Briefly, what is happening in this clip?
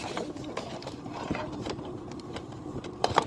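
Clear plastic doll packaging crinkling and clicking as a doll is handled and worked loose from its tray, with a few sharper clicks.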